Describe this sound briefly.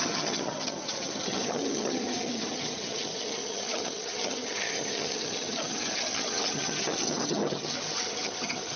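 Steel family roller coaster train running along its track with a steady whine, rattles and clicks, and wind on the microphone.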